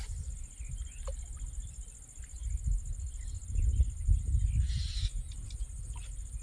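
Marsh ambience: a steady high-pitched insect drone with scattered short bird chirps over an uneven low rumble. A brief hiss comes about four and a half seconds in.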